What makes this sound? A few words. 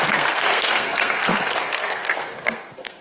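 applause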